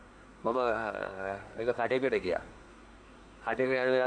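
A man's voice through a church PA in two stretches of drawn-out phrases, the first starting just under a second in and the second near the end, over a steady electrical mains hum from the sound system that is heard alone in the gaps.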